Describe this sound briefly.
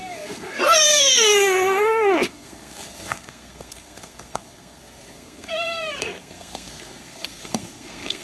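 Siamese kittens meowing.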